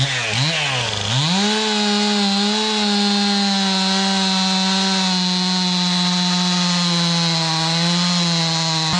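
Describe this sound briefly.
Two-stroke chainsaw cutting through a large red oak trunk.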